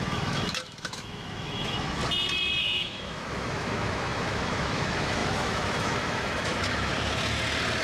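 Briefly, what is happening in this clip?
Street traffic noise with vehicle horns honking.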